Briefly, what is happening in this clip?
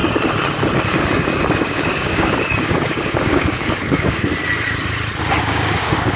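Motorcycle on the move, heard from the rider's position: the engine runs at a steady cruise under wind rushing over the microphone.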